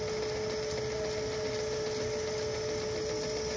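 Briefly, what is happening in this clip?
Threshing machine drum running at speed.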